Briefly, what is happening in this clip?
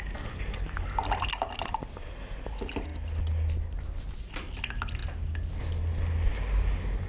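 Lime juice dripping and trickling into a glass as a lime half is pressed in a hand-held squeezer.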